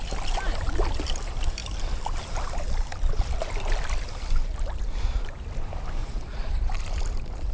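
Wind rumbling on the microphone over choppy, shallow saltwater lapping and splashing around a wader's legs, with scattered small splashes.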